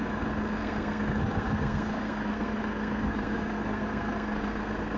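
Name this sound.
machinery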